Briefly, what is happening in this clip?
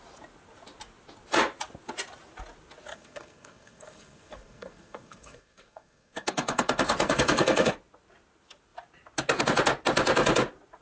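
A few light scattered taps and one sharper click as the metal toy body is handled.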